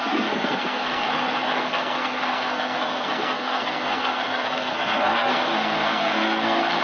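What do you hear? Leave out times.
Rally car engine idling, heard from inside the cabin.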